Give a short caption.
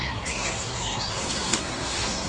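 Many small birds singing and chirping over a steady hiss of outdoor background noise.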